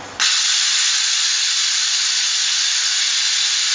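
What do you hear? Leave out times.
Loud steady hiss from inside a NORTE VS 500 Speed vertical machining center.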